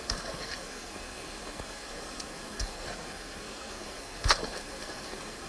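A few sharp clicks and taps of needle-nose pliers and hands working the wiring of a table lamp's base, the loudest about four and a half seconds in, over a faint hiss.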